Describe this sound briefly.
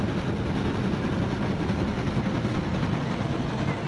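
Steam locomotive hauling passenger cars as it runs past, a steady, even rumble.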